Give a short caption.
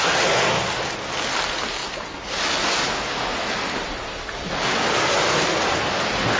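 Ocean waves surging.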